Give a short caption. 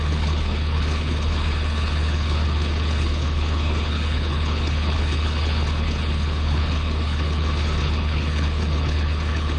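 Cessna 150's four-cylinder Continental O-200 engine and propeller droning steadily, heard inside the cabin, with the airplane held nose-high in slow flight at zero indicated airspeed just above the stall.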